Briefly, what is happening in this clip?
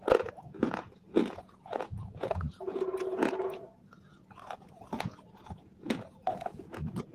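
Close-up crunching and chewing of pieces of clay.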